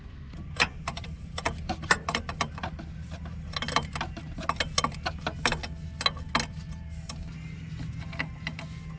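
Irregular metallic clicks and clinks of parts and tools being handled in a partly stripped car engine bay, over a steady low hum.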